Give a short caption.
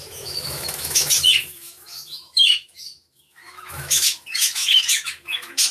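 A flock of budgerigars chirping and chattering in quick, short high calls.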